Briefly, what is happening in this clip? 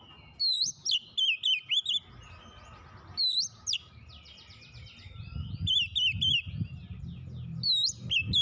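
Oriental magpie-robin singing loudly.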